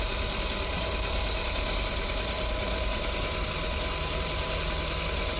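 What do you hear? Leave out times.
Volkswagen Caddy petrol engine idling steadily, with no revving. It has a misfire on cylinder two and has just been restarted after its ignition leads were cleaned.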